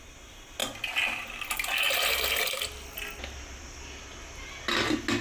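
Soaked chickpeas tipped from a steel bowl into water in an aluminium pressure cooker: a rushing splash for about two seconds, then a few sharp metal knocks near the end.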